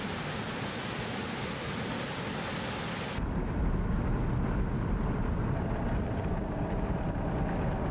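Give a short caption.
Steady rush of water pouring through a concrete dam spillway, a loud even noise.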